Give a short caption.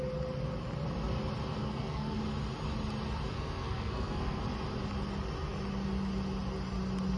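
Cabin noise of a Boeing 717-200 taxiing: a steady rumble from its two rear-mounted Rolls-Royce BR715 turbofans at low taxi power.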